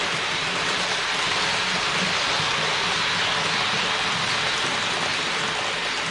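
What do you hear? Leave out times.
HO-scale model train running on an analog layout: a steady whirring hiss of the small electric motor and metal wheels rolling on the rails, with a faint steady hum.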